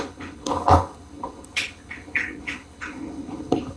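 Fingers prying pomegranate arils loose from the pith and dropping them into a bowl: scattered faint clicks and soft squishes, the sharpest click about a second in.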